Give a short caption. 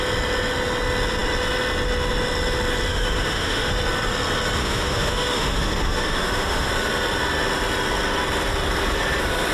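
Kubota M6040SU tractor's diesel engine running under load as it hauls a loaded trailer through deep mud.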